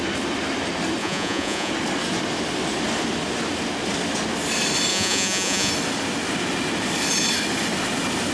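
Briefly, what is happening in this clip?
Trains passing through a station: a diesel-hauled container freight's wagons rumble and clatter by on a far line while the LMS Princess Royal class steam locomotive No. 6201 Princess Elizabeth runs in with its coaches.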